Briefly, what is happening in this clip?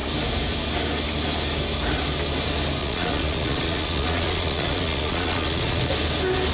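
Steam locomotive 3526 standing with steam hissing steadily from it, over a steady low hum.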